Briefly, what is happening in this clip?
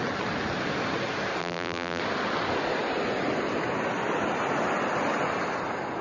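River water rushing steadily over rocks in a riffle, an even hiss with no distinct splashes.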